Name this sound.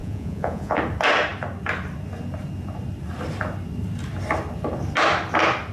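wooden blocks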